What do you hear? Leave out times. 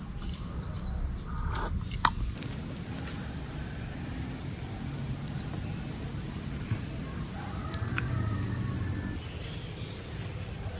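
Outdoor jungle ambience: a steady high-pitched insect whine over a low background hiss.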